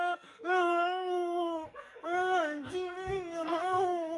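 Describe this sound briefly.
A man wailing in a high, whining voice.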